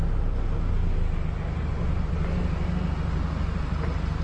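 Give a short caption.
Steady engine and road noise of a car driving, a constant low rumble.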